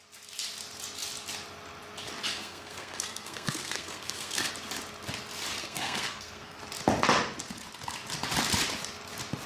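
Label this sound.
plastic packaging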